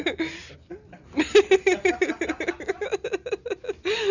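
A person laughing hard in rapid, high-pitched bursts of giggles, with a brief pause about a second in.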